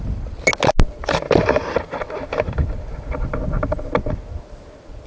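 Knocks and rustling of paragliding gear handled close to the microphone: a cluster of sharp knocks, the loudest a single hard knock about a second in, then lighter ticks and rustling.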